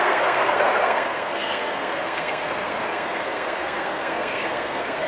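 Small stream's water running over a shallow stony riffle, a steady rush that softens a little about a second in, with a few faint bird chirps.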